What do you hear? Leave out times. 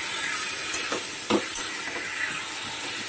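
Mutton pieces in masala frying with a steady sizzle in a steel kadai while a spatula stirs them, with a few sharp clicks of the spatula against the pan. This is the slow bhuna stage, the raw meat being fried in the spices.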